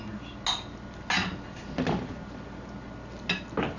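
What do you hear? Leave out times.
Serving utensils clinking and scraping against a saucepan, a frying pan and ceramic plates and bowls as stir-fry and rice are dished up. A string of separate clinks and knocks.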